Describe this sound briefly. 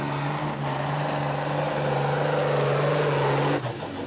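Scania truck's diesel engine running hard under full load while pulling a weight sled, growing louder.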